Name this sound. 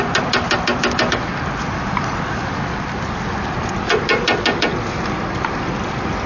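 spoon and can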